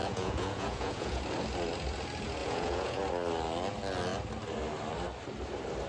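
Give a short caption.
Motorcycle and car engines revving as they circle the vertical wooden wall of a well-of-death drum, their pitch wavering up and down with each lap.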